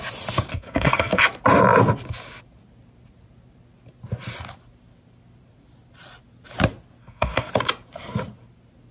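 Tarot cards being shuffled: a rapid fluttering clatter of card edges for about three seconds. Then a few short slaps and slides as single cards are drawn and laid down on the table, the last ones a little before the end.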